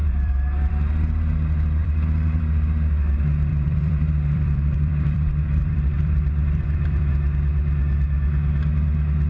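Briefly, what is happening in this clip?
Motorcycle engine running at low revs as the bike rolls slowly at pit-lane speed, heard from a camera mounted on the bike itself.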